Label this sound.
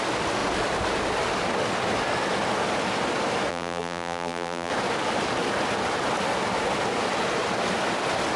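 stream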